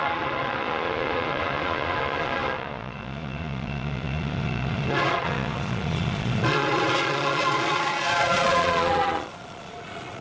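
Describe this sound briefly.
A Union Pacific freight locomotive's air horn sounds the grade-crossing signal: a long blast, a short one.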